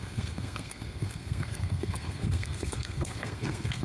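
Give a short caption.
Footsteps crunching on a stony dirt track, an irregular series of sharp scuffs and clicks.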